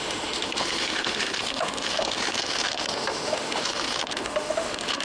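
Soup being ladled from a metal cooking pot into an aluminium bowl: liquid pouring and splashing, with a quick run of light clinks and scrapes of the metal ladle against the pot.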